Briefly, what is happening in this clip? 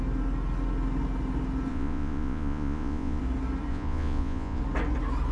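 Steady drone of a Menzi Muck M335 spider excavator's diesel engine heard from inside its cab, mixed with a helicopter hovering close overhead.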